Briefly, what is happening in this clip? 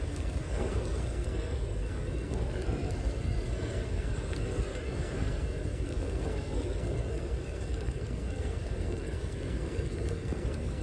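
Freight train of autorack cars rolling past at close range: a steady low rumble of wheels on rail, with a few faint knocks.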